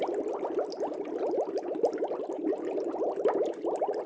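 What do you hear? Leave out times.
Aquarium water bubbling steadily: a dense, even stream of small bubbles with fine popping and crackling, unchanging throughout.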